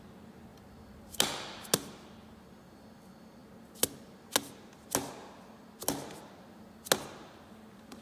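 Soft hammer striking the top of an aluminum workpiece bolted to a steel piece and resting on parallels in a mill: about seven sharp blows at uneven spacing, some in quick pairs, a few ringing briefly. The blows seat the parallels so they stop moving.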